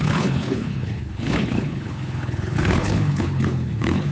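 Honda motorcycle engine running and revved several times, with sharp clattering knocks mixed in as it is ridden off.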